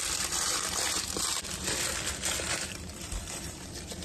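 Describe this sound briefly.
Ritz crackers being crushed and crumbled by hand over a casserole dish.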